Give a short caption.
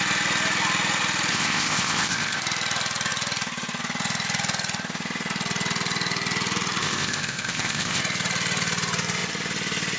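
Small single-cylinder gasoline engine of a mini bike running, its level dipping and picking up again several times as the bike is ridden off across the grass.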